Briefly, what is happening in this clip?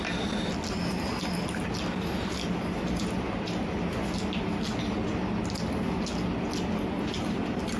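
Close-miked eating of saucy stir-fried noodles and fried egg: wet chewing and squelching with many short mouth clicks and smacks, over a low steady hum.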